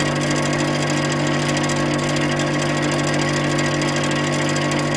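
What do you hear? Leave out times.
Industrial refrigeration (cooling) plant running steadily: a constant mechanical hum made of several steady tones, the strongest a low hum, over an even hiss.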